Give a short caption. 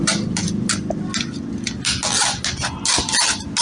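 Steel spoon scraping and pressing wet tamarind pulp against a wire-mesh strainer.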